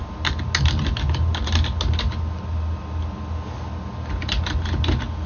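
Typing on a computer keyboard: quick runs of key clicks, with a short pause about halfway through before more keystrokes, over a steady low hum.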